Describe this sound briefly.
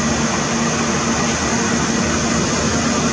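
Deep steam whistle of the sternwheel steamboat Natchez blowing one long, steady blast, breathy with the rush of steam.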